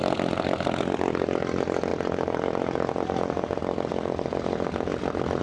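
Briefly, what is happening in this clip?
Piston engines of vintage propeller fighters running at taxi power: a steady, loud engine drone with spinning propellers.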